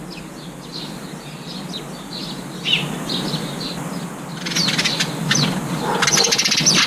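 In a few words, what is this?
sparrow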